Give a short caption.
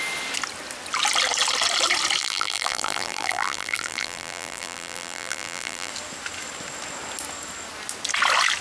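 Shallow stream water splashing and trickling in irregular bursts as hands rinse seafood in it and legs wade through it, over a faint steady running-water hiss.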